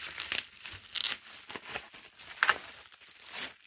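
Plastic bubble wrap crinkling and rustling as it is pulled open and peeled off by hand, in irregular bursts with a few louder crackles.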